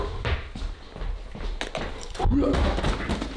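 Rumble and knocks from a handheld camera being carried by someone walking, with several sharp thumps and a brief voice near the end.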